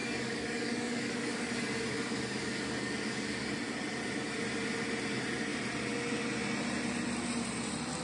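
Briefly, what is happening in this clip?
Hyundai Robex 210W-9S wheeled excavator's diesel engine and hydraulics running steadily under digging load, a constant hum with a steady whine on top.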